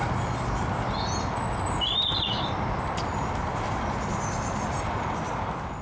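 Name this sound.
bird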